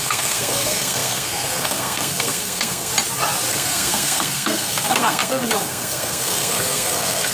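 Noodles sizzling with a steady hiss on a hot flat steel griddle as they are stir-fried, with metal spatulas clinking and scraping against the plate every so often and a quick run of clatters about four and a half seconds in.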